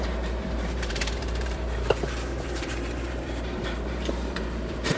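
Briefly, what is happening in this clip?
Irregular scraping and short knocks of wet castable refractory being scooped from a bucket and tamped down into a furnace mould with a wooden stick.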